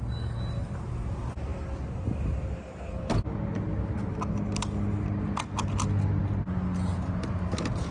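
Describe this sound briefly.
Fuel-pump handling at a gas station: clicks and clatter as a pump nozzle is lifted and a grade button pressed, over a steady low vehicle hum.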